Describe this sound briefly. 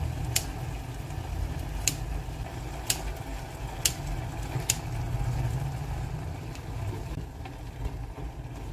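Kimchi frying in oil in a saucepan as it is scraped in and stirred with a wooden spoon.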